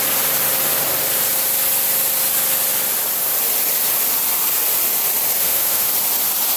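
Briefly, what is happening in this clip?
Pressure-washer spray hissing steadily onto a wet rug.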